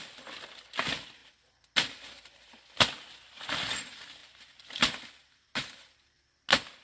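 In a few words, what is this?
machete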